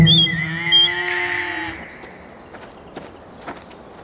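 A cow mooing once, a drawn-out low call about a second and a half long, with a wavering high twittering over it. A few light clicks follow in the quiet that comes after.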